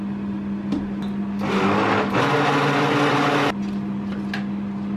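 Countertop blender motor running for about two seconds, blending vegetable oil into banana batter, with a steady low hum underneath.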